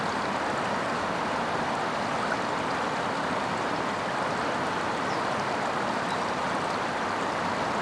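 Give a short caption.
Steady rush of flowing river water.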